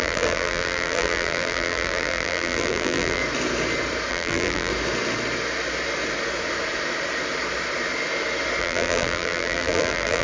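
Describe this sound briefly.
A fan running steadily with a faint high whine, and a few clinks of kitchen utensils.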